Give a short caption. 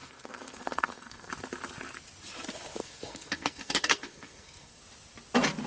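Water heating in a stainless percolator coffee pot on a wood stove, with a steady simmering hiss and bubbling.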